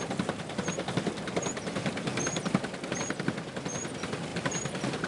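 Pedal boat underway: its paddle wheel churns and splashes water in a steady, rapid patter, with a short high squeak repeating about every three-quarters of a second as the pedals go round.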